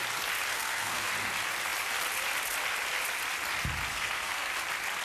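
Studio audience applauding steadily, with a dull thump about three and a half seconds in.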